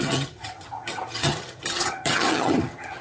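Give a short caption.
Steel trowel scraping and spreading C2 cement tile adhesive: repeated scraping strokes of varying length as mortar is combed onto a brick wall and spread over the back of a ceramic tile.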